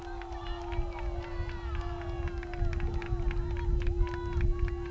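Distant shouting from several football players at once, overlapping calls that mostly fall in pitch, over low wind rumble on the microphone and a steady hum, with scattered short clicks. The shouting follows a goal that levels the match.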